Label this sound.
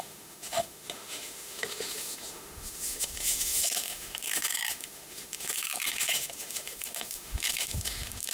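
plastic bottle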